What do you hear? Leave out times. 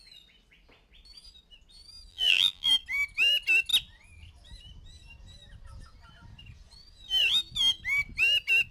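Male Oriental magpie-robin singing.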